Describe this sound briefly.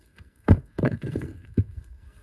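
Raw beef being handled on a wooden cutting board and cut with a knife: scattered soft knocks.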